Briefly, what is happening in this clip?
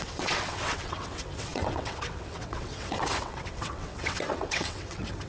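Tennis ball being struck by rackets and bouncing on a clay court during rallies.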